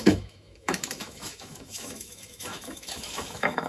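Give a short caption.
Hands working on a motorcycle's fuel line fittings.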